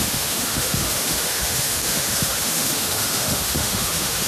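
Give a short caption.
Torrential rain pouring steadily onto paving and the street, an even hiss.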